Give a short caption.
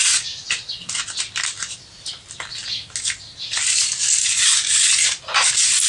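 Paper rustling and scraping in uneven bursts as a folded-paper race car is pressed and pushed across a tiled floor, with short crackles.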